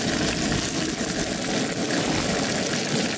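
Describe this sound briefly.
Shake 'n Bake–coated brook trout fillets sizzling steadily in hot oil in a cast iron skillet.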